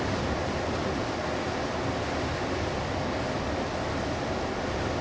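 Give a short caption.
Steady rushing noise inside a Hino Selega HD coach driving through heavy rain: tyres on the flooded road and rain on the bus, with a low engine rumble underneath. It holds even throughout.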